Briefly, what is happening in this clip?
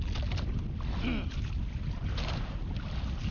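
Wind buffeting the microphone on a small fishing boat at sea, a heavy, uneven rumble, with water splashing and lapping against the hull.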